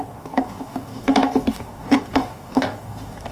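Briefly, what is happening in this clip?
Clear plastic food-storage containers and lids being handled and stacked, giving light plastic-on-plastic clicks and taps.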